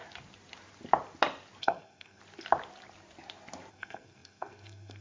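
A utensil stirring fried potato pieces into beaten egg in a glass bowl: wet squishing with irregular light knocks and clicks against the glass.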